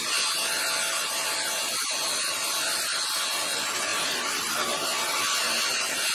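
A 1x30 belt sander running with a steel tap handle held against its belt: a steady abrasive hiss as the handle is sanded.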